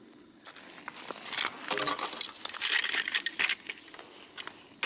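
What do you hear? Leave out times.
Hatchet chopping ice out of a frozen-over ice-fishing hole: a quick, irregular run of sharp chops with ice chips cracking and crunching, broken by a few short pauses.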